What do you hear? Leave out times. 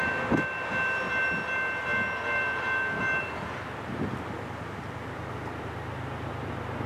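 Distant diesel locomotive horn on an approaching BNSF GE ES44AC grain train.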